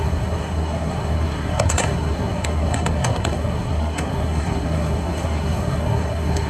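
A steady low hum with a scatter of light, irregular clicks and taps, most of them around the middle.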